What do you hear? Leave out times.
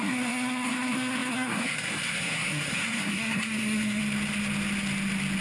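Car engine heard from on board while driving on a circuit.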